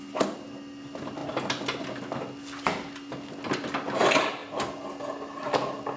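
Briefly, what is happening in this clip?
Steel rear axle of a Yamaha Raptor 660 ATV being worked out by hand through its bearing carrier, whose bearings have broken apart.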